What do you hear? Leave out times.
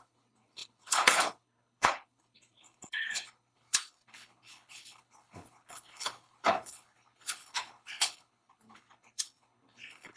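Flat steel bar and a homemade motorcycle-chain scroll bender clanking and clicking as scrolls are bent and handled. The knocks are irregular and sharp.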